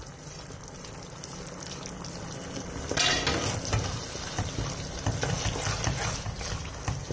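Thickened sauce sizzling quietly in a non-stick wok as fried cauliflower florets are tipped in. About three seconds in, a wooden spatula starts stirring and scraping the florets through the bubbling sauce, louder and uneven.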